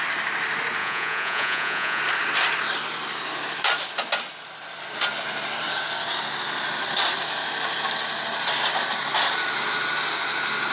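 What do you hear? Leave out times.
Komatsu 895 forwarder running steadily with a high whine while its crane grapple handles logs, with scattered knocks and cracks of logs striking one another.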